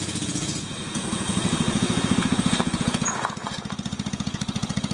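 Small single-cylinder minibike engine running with an even putt-putt beat. It is loudest around two seconds in, then eases back quieter from about three and a half seconds in.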